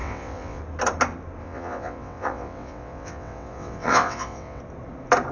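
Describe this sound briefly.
Ratcheting wrench clicking as a cabinet-joining bolt is undone, with scattered metal clinks from the tool and bolt.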